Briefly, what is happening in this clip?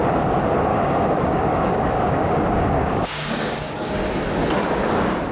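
Ev3 metro train braking into the station, with a loud running noise and a whine that falls steadily in pitch as it slows.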